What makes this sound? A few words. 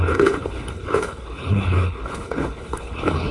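chewing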